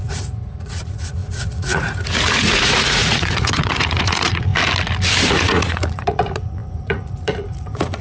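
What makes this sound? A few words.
camp stove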